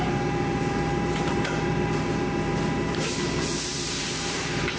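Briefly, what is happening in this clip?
Roper Whitney AB1014K CNC folder running under power: a steady motor hum with scattered mechanical clicks.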